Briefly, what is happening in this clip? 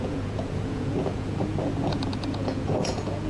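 Metal hand tools being handled on a wooden workbench.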